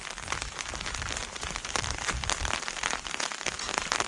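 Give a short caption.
A hiker's footsteps on a wet gravel-and-dirt forest trail.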